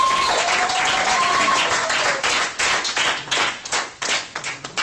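A small crowd of children and adults applauding, with a few long high-pitched cheers over the clapping in the first two seconds. The applause thins to scattered claps toward the end.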